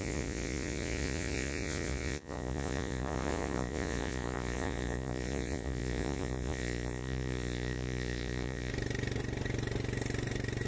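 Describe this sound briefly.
ATV quad bike engines running steadily while riding over sand.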